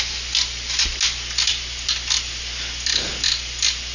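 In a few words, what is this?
computer mouse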